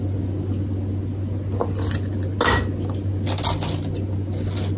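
Chopped cabbage being spooned into glass canning jars through a plastic funnel: quiet rustling and handling, with one sharp clink about two and a half seconds in.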